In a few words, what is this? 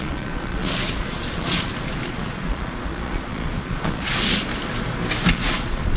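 broom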